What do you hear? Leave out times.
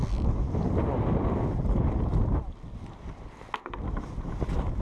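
Wind buffeting the camera's microphone in gusts.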